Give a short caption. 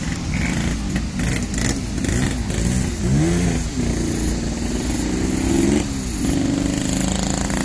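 Steady low engine drone of heavy construction machinery at a rail-laying site.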